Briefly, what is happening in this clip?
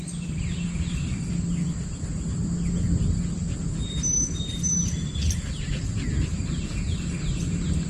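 Australian shepherd panting steadily on a walk, under faint footsteps.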